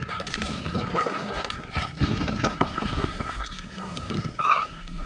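Kayak paddle strokes in the water: the blades dipping and splashing, with water dripping and trickling off them.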